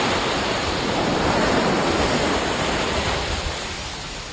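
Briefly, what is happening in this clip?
Ocean surf breaking and washing up a sandy beach, swelling and fading in slow surges.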